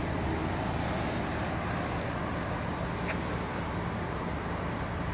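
BMW M4's twin-turbo straight-six idling steadily, warmed up and really quiet.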